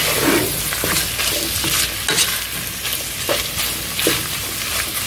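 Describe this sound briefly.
Ground chicken and onions sizzling in a frying pan while a spatula stirs them, scraping through the mixture, with a few sharp taps of the spatula against the pan.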